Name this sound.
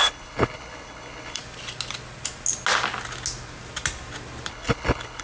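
rotary tool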